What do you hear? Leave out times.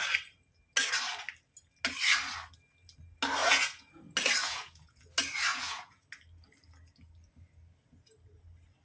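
Spatula stirring and scraping a thick, wet minced-meat-and-liver curry in a kadhai.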